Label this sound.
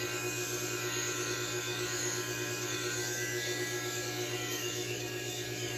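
hair trimmer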